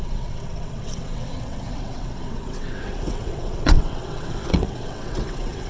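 A car door on a 2014 Mercedes-Benz C300 4Matic shuts with a single solid thud about three and a half seconds in, followed less than a second later by a second, lighter knock, over a steady low hum.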